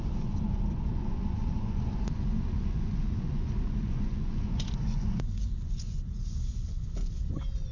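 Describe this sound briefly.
In-cabin engine and tyre noise of a BMW 3 Series (E46) driving along a country road, a steady low rumble.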